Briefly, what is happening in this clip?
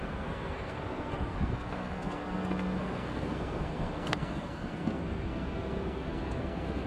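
Steady rush of a fast white-water river, an even roar.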